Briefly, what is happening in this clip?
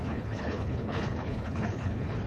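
Cabin noise of a moving bus: a steady low engine and road rumble with frequent small rattles.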